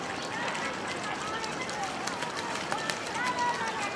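A flock of flamingos gabbling, many short calls overlapping one another, with one longer held call near the end.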